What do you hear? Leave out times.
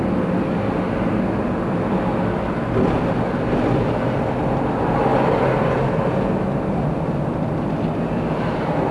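Tram running on street track. A steady hum while it stands.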